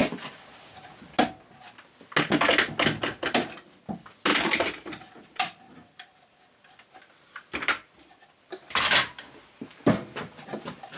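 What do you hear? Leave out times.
Irwin one-handed quick-grip bar clamps being released from a glued-up box and set down on a wooden workbench: an irregular run of clicks and clattering knocks of plastic and steel. A faint metallic ring lingers after some of the knocks.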